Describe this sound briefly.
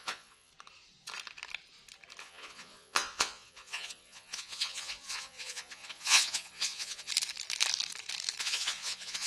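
Clear plastic cellophane wrapper being torn and peeled off a small cardboard box of bubble gum: a few sharp crackles.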